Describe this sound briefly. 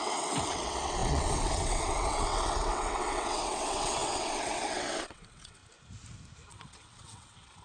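Butane cartridge gas torch burner hissing steadily and loudly while heating a cast-iron Dutch oven.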